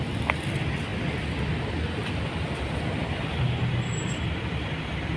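Steady low hum of road traffic and vehicle engines, with a brief high chirp about half a second in.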